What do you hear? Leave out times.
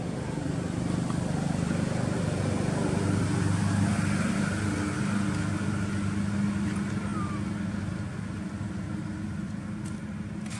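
A motor vehicle passing by.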